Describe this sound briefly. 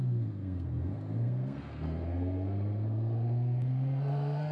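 Audi A4 wagon's engine through an aftermarket exhaust, heard from inside the cabin: two quick revs up and down.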